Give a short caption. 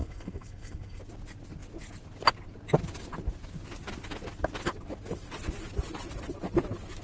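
Kitchen knife cutting soft pumpkin gnocchi dough into small pieces on a cutting board: light, irregular taps of the blade on the board, with a few sharper knocks.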